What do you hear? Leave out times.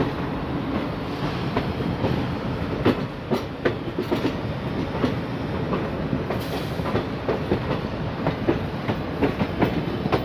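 Passenger coach wheels running over rail joints and yard points.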